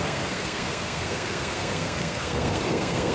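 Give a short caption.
Steady rain falling during a thunderstorm.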